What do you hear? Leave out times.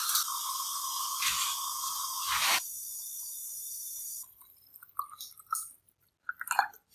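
Water poured into a glass beaker onto rust-cleaner powder.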